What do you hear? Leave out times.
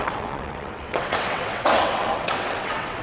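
Ice hockey sticks and pucks clacking: a string of sharp cracks of shots and pucks striking boards or the net.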